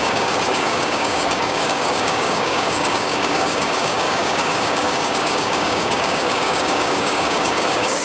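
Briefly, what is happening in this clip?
K&T milling machine with a roughing end mill cutting across the head of a steel railroad rail: a steady, grinding, rasping cut over the running mill's gearing.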